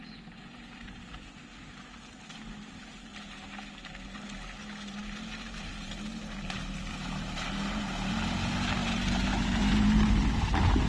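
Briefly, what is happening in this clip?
Chevrolet Prisma 1.4's four-cylinder engine running.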